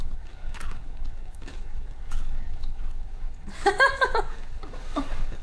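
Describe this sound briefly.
Scattered single clicks of keys being pressed on a slide-out QWERTY phone keyboard while a text message is typed.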